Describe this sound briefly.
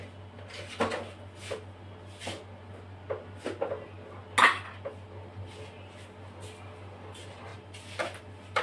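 Palette knife and scraper knocking and clicking against a plastic cream tub and a cake turntable while cream is spread, in irregular sharp taps.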